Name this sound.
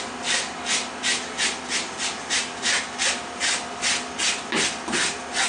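fish scaler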